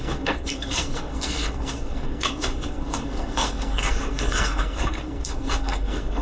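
Close-miked chewing of an apple slice: irregular, crisp crunches and mouth clicks.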